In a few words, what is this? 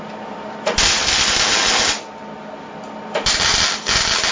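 welder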